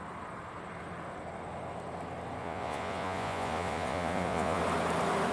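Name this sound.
truck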